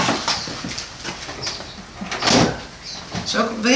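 Handling sounds at a hand-cranked stainless-steel honey extractor and its frames: soft clatter, with one sharp knock about two and a half seconds in.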